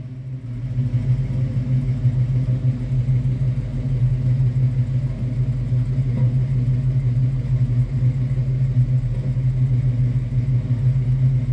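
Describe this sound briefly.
A 1972 Chevrolet Monte Carlo's V8 engine idling steadily.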